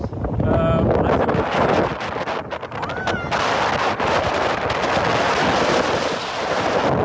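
Wind buffeting a phone's microphone in heavy gusts, a loud rushing and rumbling that is strongest through the second half and drops away near the end.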